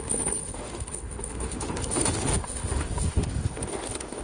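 Crunching of loose stones and gravel underfoot on a rocky dirt track: a dense run of small clicks and crackles over a low rumble.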